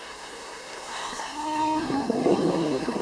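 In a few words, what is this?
model airplane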